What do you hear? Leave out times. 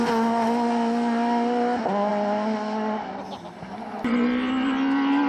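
Rally-prepared Peugeot 106 S16 1.6-litre 16-valve four-cylinder engines running hard at high revs, rising and falling through gear changes as the cars drive past. The sound jumps abruptly from one car to another several times.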